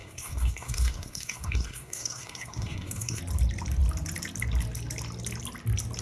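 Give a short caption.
Bamboo cascade fountain running: water pours from bamboo spouts into a chain of bamboo cups and splashes into a bamboo trough. The trickle is steady, with many small drips and splashes throughout.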